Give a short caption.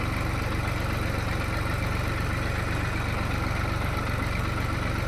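Engine of farm machinery running steadily at the groundnut harvest.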